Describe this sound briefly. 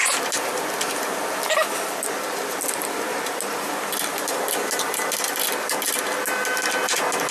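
Small clicks and taps of a hand tool and the new aftermarket brake lever as its pivot screw is worked.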